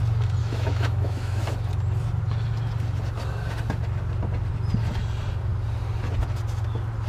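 Small clicks, knocks and rustles of a hand working a rubber radiator hose and its clamp into place, over a steady low rumble.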